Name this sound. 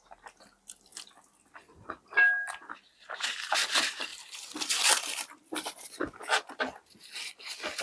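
eating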